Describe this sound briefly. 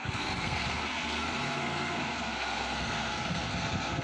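Diesel engine of heavy road-building machinery running steadily close by.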